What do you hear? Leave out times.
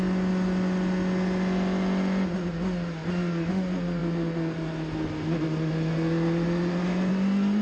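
Ligier JS P2 LMP2 prototype's engine heard from inside the cockpit, running hard on a lap over wind and road noise.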